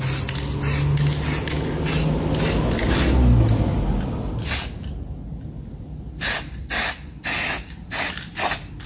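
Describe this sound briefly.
Aerosol spray-paint can hissing in many short bursts.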